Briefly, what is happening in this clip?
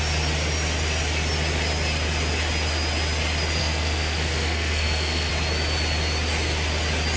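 Handheld electric angle grinder running continuously, its cup-shaped grinding head sharpening the carbide buttons of a borewell button drill bit: a gritty grinding hiss with a high motor whine that dips and recovers as it is pressed onto the buttons, over a steady low drone.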